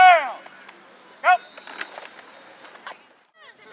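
Two short, loud one-word shouts about a second apart, calls of a football line drill, with light knocks and clicks between them. Near the end the sound cuts out briefly and gives way to several voices talking at once.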